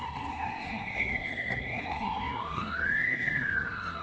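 A siren wailing, its pitch sliding slowly down, then rising about halfway through and falling again near the end.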